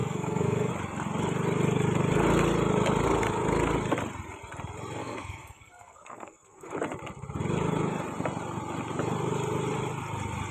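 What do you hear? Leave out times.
Yamaha Mio i 125 scooter's single-cylinder four-stroke engine running under varying throttle while riding over a rocky dirt track, with knocks and rattles from the bumps.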